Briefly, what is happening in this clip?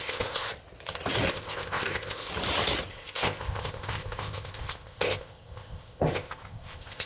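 Rustling and scraping as a bag of potting soil is handled and dirt is moved, in irregular bursts.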